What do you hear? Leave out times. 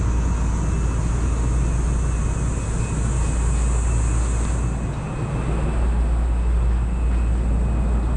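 Steady hum and hiss of a Shonan Monorail suspended monorail train standing in the station, with a deep low hum and a thin high tone running throughout.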